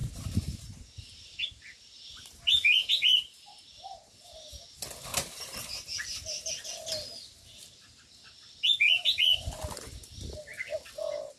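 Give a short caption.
Aviary birds.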